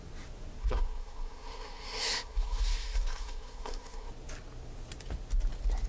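Hands handling trading card packs and boxes on a table: a knock about a second in, a brief rustle of packaging about two seconds in, and scattered light taps and bumps.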